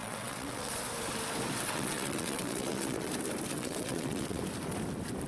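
Radio-controlled speedboat running on the water: a faint motor whine in the first second or so, then the hull and spray noise grows louder from about two seconds in as the boat runs close by, with wind on the microphone.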